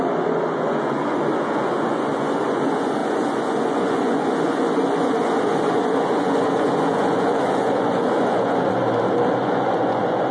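A full field of NASCAR Sprint Cup stock cars racing around the track, their V8 engines blending into one loud, steady engine noise that swells slightly around the middle.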